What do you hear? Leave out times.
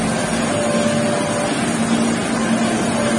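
Electric hair clipper running with a steady hum while the edge of its blade cuts short hair along the side of the head.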